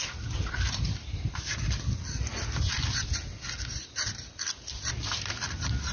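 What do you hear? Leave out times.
A knife cutting and peeling the tough outer sheaths off a fresh young bamboo shoot: scattered crisp clicks, cracks and tearing as the husk is split and pulled away. A low rumble comes and goes underneath.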